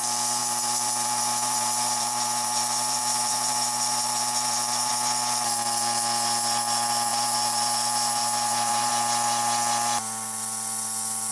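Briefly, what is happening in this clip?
Sandblasting cabinet in use: compressed air and abrasive hiss steadily from the blast nozzle against rusty stove parts, over a steady droning hum. The sound shifts slightly a few times as the shots change.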